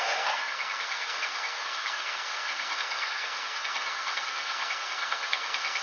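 Homemade metal lathe running steadily, its chuck spinning a 54 mm shaft, just after being switched on.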